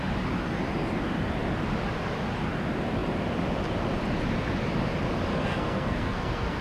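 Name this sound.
wind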